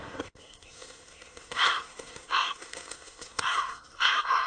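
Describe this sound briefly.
Crows cawing.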